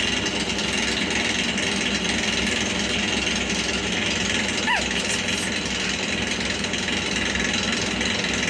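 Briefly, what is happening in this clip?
A steady mechanical drone, like a small motor running.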